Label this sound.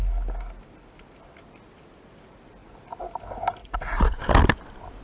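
speargun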